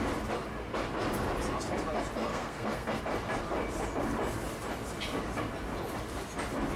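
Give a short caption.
Interior running sound of a JR East E127 series electric train car (KuMoHa E127-105): wheels knocking and clacking over the rails under a steady rumble, with the car's air conditioning running.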